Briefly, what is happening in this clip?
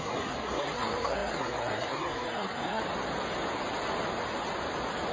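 Floodwater rushing fast down a narrow concrete-walled channel swollen by heavy rain, a steady, even rush of churning water.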